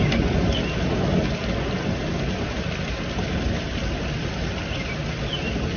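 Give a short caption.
Steady heavy rain in a thunderstorm.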